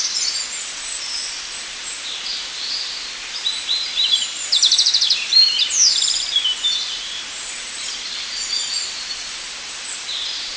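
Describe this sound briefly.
Birdsong: several small birds chirping and trilling over one another, with quick rising whistles now and then, over a faint steady hiss.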